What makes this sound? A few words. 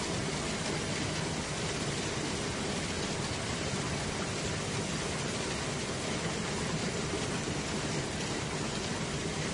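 rain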